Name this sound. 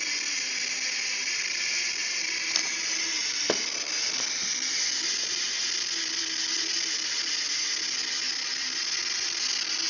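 hiss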